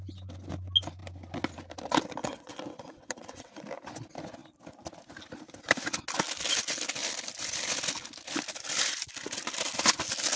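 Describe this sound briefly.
An action-figure box being opened and the figure taken out of its packaging.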